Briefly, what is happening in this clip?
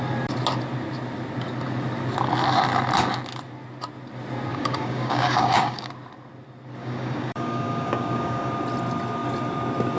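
Iced-drink preparation at a cafe counter: espresso poured from small steel pitchers into cups of milk and ice, and milk and green tea powder going into a blender jar, over a steady low hum.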